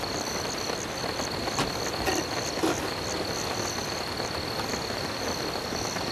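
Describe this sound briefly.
Steady rain hiss at a forest campsite at night, with a night chorus over it: a steady high trill and a pulsing high chirp.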